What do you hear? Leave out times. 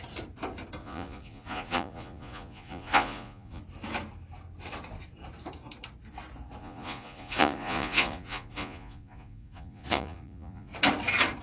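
Handling noise as a cable is routed by hand inside a laser machine's sheet-metal case: irregular rustling, scraping and light knocks of wire and hand against metal and plastic.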